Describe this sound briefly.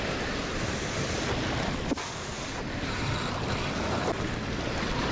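Sea surf washing steadily, with wind buffeting the microphone.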